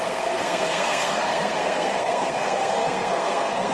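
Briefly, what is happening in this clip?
Steady running noise of a moving passenger train heard from inside the carriage, an even rumble with a few faint clicks scattered through it.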